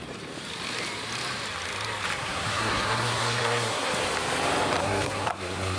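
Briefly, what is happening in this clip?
Lada Niva's engine running under load as it drives through snow, getting louder as it comes closer, with a steady low engine note.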